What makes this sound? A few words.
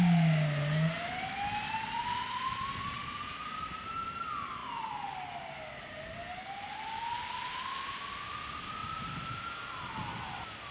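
siren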